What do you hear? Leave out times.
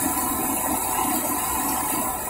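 River water flowing and rushing over rocks in a shallow rapid, a steady rushing sound.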